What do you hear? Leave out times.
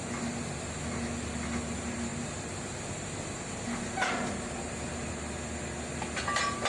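Steady drone of drilling-rig machinery on the drill floor, broken by metal clanks and clinks of steel pipe-handling gear.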